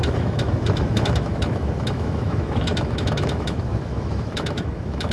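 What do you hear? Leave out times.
Vehicle driving along an unpaved dirt and gravel road, heard from a roof-mounted microphone: a steady low rumble of engine and tyres with many irregular sharp clicks and rattles.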